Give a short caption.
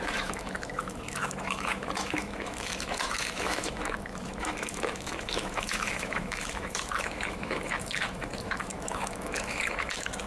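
Close-miked eating of Popeyes fried chicken: fingers tearing the crispy battered meat apart, crunchy bites and chewing in a run of irregular crackles and clicks.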